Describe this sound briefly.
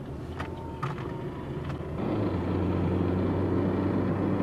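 Car interior while driving: a steady engine hum under tyre and road noise. The sound changes abruptly several times, getting louder or quieter.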